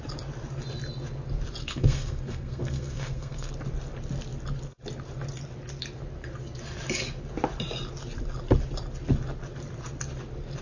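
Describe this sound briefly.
Close-miked eating: wet chewing and mouth sounds, with a steel fork clicking and scraping on ceramic plates and fingers mixing fried rice. A steady low hum runs underneath.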